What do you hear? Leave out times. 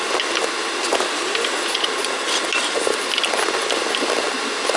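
Irregular light clicks and taps of a screwdriver turning small screws out of the plastic carburetor of a Briggs & Stratton 500 series lawnmower engine.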